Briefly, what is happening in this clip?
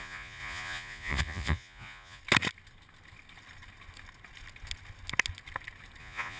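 Electric mountain bike ridden fast down a dirt singletrack: steady rushing wind on the microphone and tyre noise, broken by frequent knocks and rattles of the bike over bumps.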